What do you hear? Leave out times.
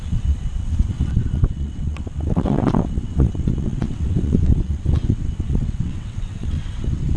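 Wind rumbling on the microphone.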